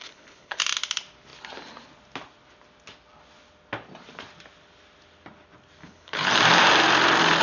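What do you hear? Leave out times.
Corded Bosch electric drill with a step drill bit boring through a flat plate.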